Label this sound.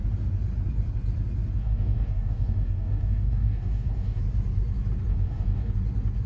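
car engine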